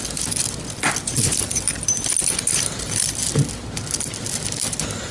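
Glass beads and small charms on a coiled memory wire bracelet clinking and jangling against each other as the bracelet is handled and slipped onto a wrist: scattered light clinks, busiest in the middle.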